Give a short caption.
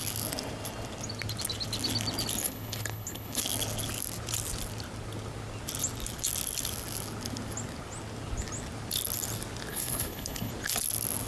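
Handling noise from unhooking a small largemouth bass from a jointed topwater popper: irregular bursts of high, crisp rattling and rustling, with sharp clicks between them, as the lure and its hooks are worked free.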